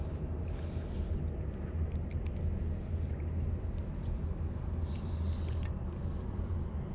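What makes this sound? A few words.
bait bucket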